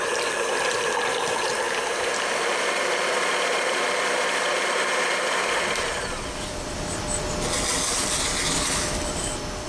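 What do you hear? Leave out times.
Electric hand mixer whipping egg whites in a glass bowl.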